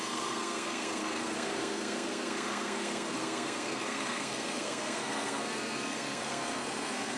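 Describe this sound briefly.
Small outboard motor running steadily as it drives a boat through floodwater.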